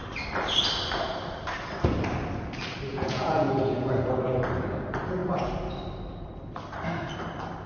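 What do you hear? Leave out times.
Table tennis rallies: a celluloid-type ball clicking back and forth off rubber paddles and the table top in quick, irregular runs of sharp taps. Men's voices are heard between points.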